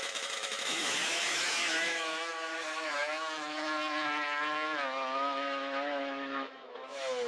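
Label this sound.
ATV engine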